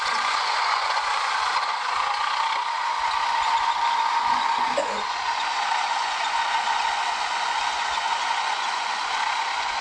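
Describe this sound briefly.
A tractor's diesel engine running steadily under load, with a constant metallic rattle and clatter from the machinery.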